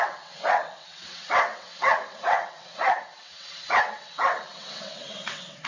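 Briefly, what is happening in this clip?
Small dog barking repeatedly in quick runs of short, sharp barks, over the steady high whine of a toy quadcopter drone's propellers.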